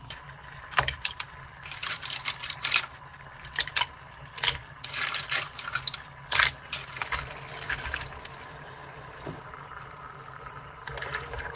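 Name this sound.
frying pan cooking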